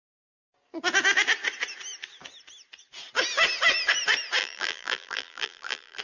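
High-pitched laughter: a long run of short, rapid ha-ha pulses starting about half a second in, with a brief dip before it picks up louder again.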